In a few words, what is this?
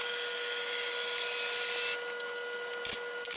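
marker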